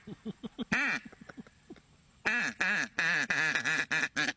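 Hand-blown duck call giving a long quack, a few short ones, then a fast run of quacks in the last couple of seconds, the caller's 'hahaha'.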